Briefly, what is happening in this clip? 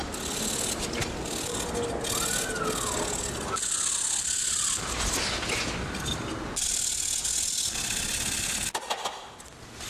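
Hand-sanding a repaired glazed ceramic bowl: sandpaper rubbing on the surface in uneven strokes.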